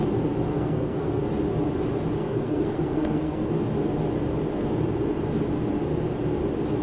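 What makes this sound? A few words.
machine hum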